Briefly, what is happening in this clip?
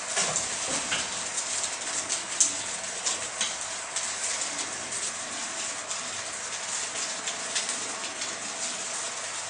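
Ribbons tied to an electric fan fluttering and crackling in its airflow over a steady hiss, with irregular louder crackles as a cat grabs and bats at them.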